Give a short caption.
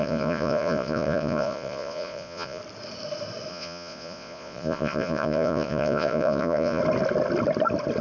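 Scuba diver's regulator breathing, heard underwater.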